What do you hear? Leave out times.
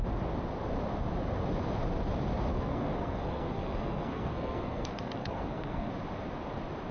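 Surf washing steadily onto a sandy beach.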